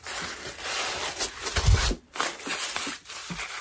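Thin plastic tablecloth strips on a wreath rustling and crinkling as hands press and fluff them, with one dull thump about two seconds in.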